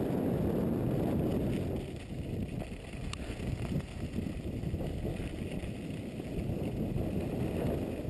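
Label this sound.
wind noise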